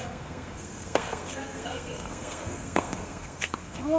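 Tennis ball struck by racquets during a baseline rally: a loud, close hit about a second in and a second hit about three seconds in, followed by lighter ball bounces or court footsteps near the end.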